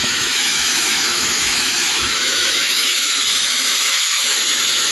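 Conair Steam & Iron 2-in-1 Turbo handheld garment steamer hissing steadily as it jets steam onto a hanging garment.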